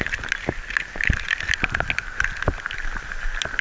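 Irregular knocks and taps, several a second, as the camera travels along a rough dirt track in the rain, over a steady high-pitched whine.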